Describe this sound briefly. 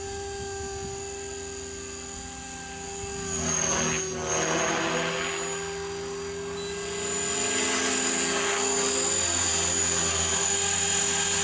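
Align T-Rex 500 electric RC helicopter flying: a steady high motor whine over the rotor blades' whoosh, swelling and fading as it manoeuvres.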